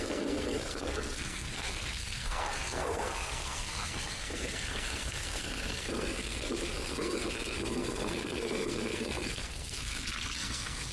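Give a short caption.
Water falling and trickling into a tarpaulin frog-rearing pond, with drops rippling the surface.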